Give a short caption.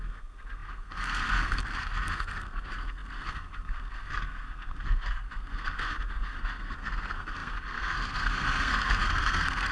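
Sport toboggan's runners hissing over packed snow on a downhill run, with wind rumbling on the microphone.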